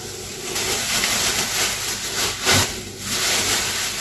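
Clear plastic bag rustling and crinkling as it is handled, with one sharper crackle a little past halfway.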